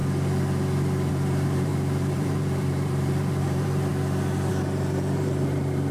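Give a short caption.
Cessna 404 Titan's twin piston engines and propellers running steadily at cruise power, heard from inside the cockpit as a loud, even hum with several steady low tones.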